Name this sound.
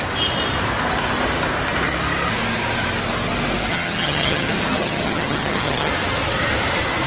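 traffic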